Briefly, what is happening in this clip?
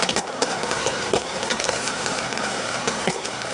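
A wooden mallet striking the back of a froe driven into a wood round, splitting off roof shingles.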